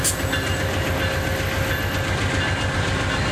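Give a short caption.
Amtrak P42 diesel locomotive and its stainless-steel passenger cars rolling close past on the rails: a loud, steady rumble of wheels on track with rapid clicking over the rail joints.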